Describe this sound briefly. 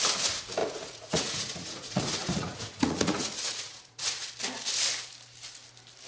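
Cardboard doll boxes being handled and opened: a lid pulled off an inner box and paper and plastic packing rustling, in irregular bursts with a few sharp knocks.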